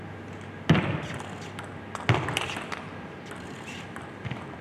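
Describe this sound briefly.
Table tennis rally: light clicks of the ball striking bats and the table, in an echoing hall.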